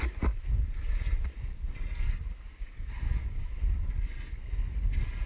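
Strong wind buffeting the microphone with a low rumble, while the bow of a small wooden sailing dinghy, sailing hard and heeled over, slaps through waves and throws spray about once a second.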